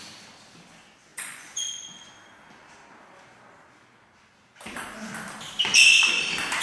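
Table tennis ball clicking off paddles and the table. There are two light bounces about a second in, then a quick run of hits in a rally from about four and a half seconds in.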